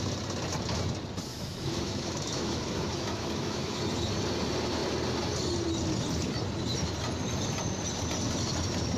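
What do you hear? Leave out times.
Inside the cab of a loaded Isuzu tractor-trailer truck on the move: the diesel engine running, with steady road and cab noise.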